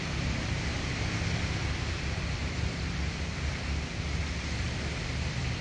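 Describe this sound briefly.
Steady rushing noise of floodwater running along a city street, mixed with motorbike and tuk-tuk traffic wading through it.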